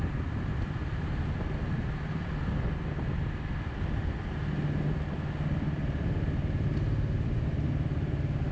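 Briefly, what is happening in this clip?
Bristol 250 Classic motorcycle engine running steadily under way, with road and wind noise on the microphone.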